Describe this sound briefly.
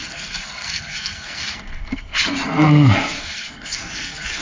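Spinning reel being cranked through a lure retrieve: a steady soft whir with fine, even ticking.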